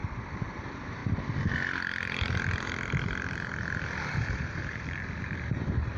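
Strong wind rushing over and buffeting the microphone on a moving scooter, swelling louder about one and a half seconds in and then easing back.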